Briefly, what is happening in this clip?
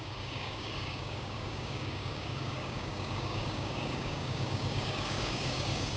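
Alco diesel locomotives working under power as they haul a passenger train past.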